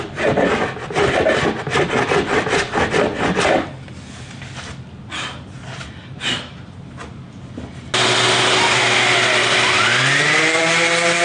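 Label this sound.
orbital sander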